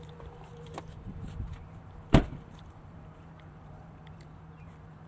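Pickup truck's driver's door pushed shut with a single solid slam about two seconds in, after a few lighter clicks as it is opened and let go. A steady low hum runs underneath.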